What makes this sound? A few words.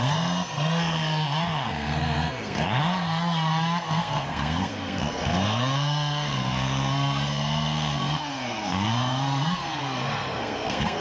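chainsaw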